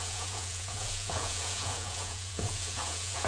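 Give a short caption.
Chilli paste sizzling in hot oil in a wok, being fried off after most of its moisture has cooked out.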